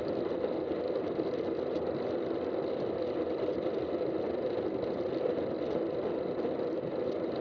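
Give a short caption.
Steady rush of wind and tyre noise from a road bike riding at about 20 mph, picked up through a bike-mounted Garmin Virb action camera.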